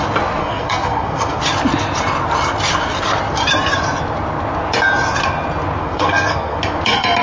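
Metal spoon stirring a cornflour and water slurry in a stainless steel bowl, with irregular clinks and scrapes of the spoon against the bowl, a cluster of them about six and a half seconds in.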